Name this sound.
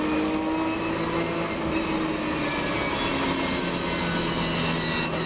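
race car engine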